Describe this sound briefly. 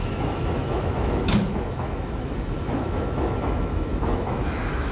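A Semboku Rapid Railway 5000 series train's sliding doors closing.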